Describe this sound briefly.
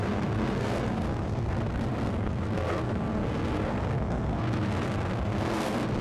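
F-16 fighter jet's engine roaring as it flies overhead, a loud steady noise that overloads the microphone.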